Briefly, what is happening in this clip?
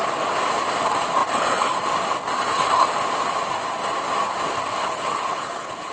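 Steady road noise of a car being driven.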